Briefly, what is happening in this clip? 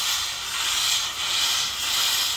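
Steady rush of wind and road noise from a moving car pacing a running steam locomotive.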